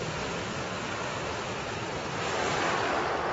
內埤灣, Su'ao Township - sound of the waves
Sound of the waves, At the beach
Zoom H6 MS+ Rode NT4
28 July 2014, 15:20